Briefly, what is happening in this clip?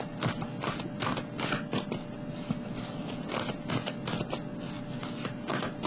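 Tarot cards being shuffled by hand: irregular clusters of soft, crisp card snaps and flicks with short pauses between them.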